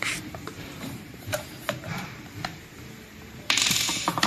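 Small clicks and taps of hard plastic as the top screw is undone and the cover of a macerator pump's switch compartment is lifted off, with a brief scraping noise near the end.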